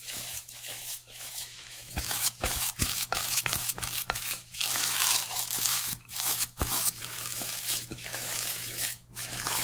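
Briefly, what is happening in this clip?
Silicone spatula stirring and folding a thick, damp mashed-chickpea mixture in a glass bowl: continuous squishing and scraping with many small clicks as the spatula works the mix against the glass.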